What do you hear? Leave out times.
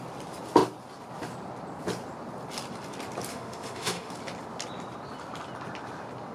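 Cat eating dry kibble: scattered crisp crunches and clicks.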